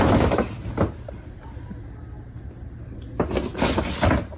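Handling noise: two spells of rustling and knocking, one at the start and one about three and a half seconds in, with quiet between.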